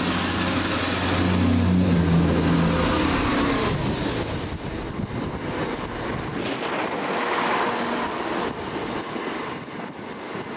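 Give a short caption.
Class 170 Turbostar diesel multiple unit running in close past the microphone, its underfloor diesel engines droning steadily with a high whine above.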